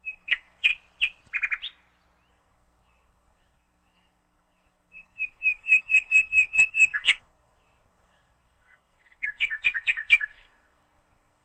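Bird chirping in three short bursts of rapid repeated notes, the middle burst the longest and loudest.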